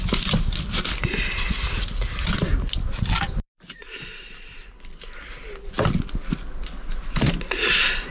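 Irregular wooden knocks and taps, with a brief dropout to silence about three and a half seconds in.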